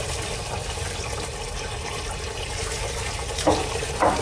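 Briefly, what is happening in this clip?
Diesel fuel pouring in a steady stream from a truck fuel tank's open drain and splashing into a tub below. A few sharp knocks sound over it.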